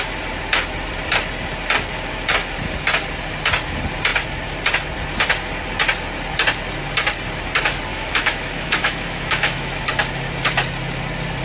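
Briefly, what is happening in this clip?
Car transporter truck running at idle while its hydraulics work the upper deck.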